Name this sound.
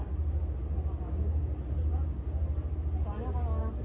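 hum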